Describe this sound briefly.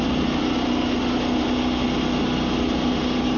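Woodland Mills HM122 portable bandsaw mill sawing through a log, its gas engine running steadily under load as the band blade cuts the wood.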